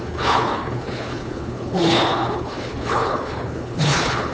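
A man breathing hard while exercising: four sharp, forceful exhales, a second or so apart, over a low steady hum.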